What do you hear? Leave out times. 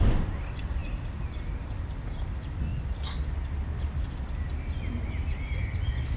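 A steady low outdoor rumble, with birds chirping now and then.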